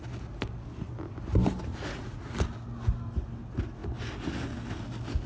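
Handling noise from a sneaker and the recording phone being held close: scattered light taps and scrapes, the loudest a knock about one and a half seconds in.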